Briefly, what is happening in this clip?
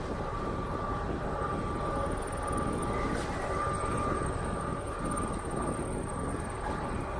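Wind rushing over the microphone and tyre noise as a bicycle rolls along a paved path, with a steady high whine.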